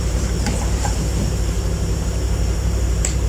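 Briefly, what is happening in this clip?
Steady low mechanical hum, with a few faint light clicks scattered through it.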